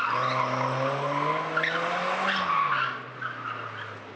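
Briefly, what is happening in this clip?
BMW E36 3 Series engine revving hard under load.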